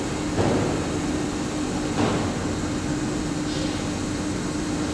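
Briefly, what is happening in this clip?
CNC lathe running with a steady hum and a constant tone, its spindle turning the chuck.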